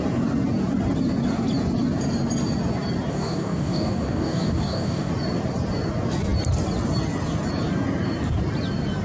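Low, steady rumble of an Airbus jet airliner's engines heard from a distance as it comes in to land, with a bird chirping over it in short, high, repeated calls.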